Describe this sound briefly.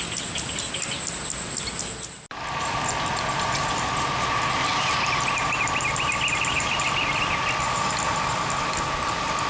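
Outdoor insect and bird ambience.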